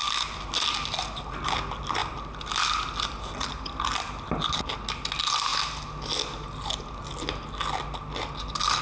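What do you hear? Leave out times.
Crispy deep-fried pork knuckle skin crunching and crackling under a person's bites and chewing, in many irregular crunches.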